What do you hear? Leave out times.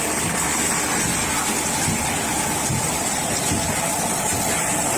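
Steady rush of water pouring into the tank of a water-ink waste water filtration machine, with the machine's small pump motor running.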